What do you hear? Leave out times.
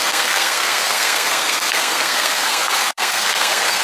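Heavy rain falling steadily: an even hiss with scattered ticks of individual drops.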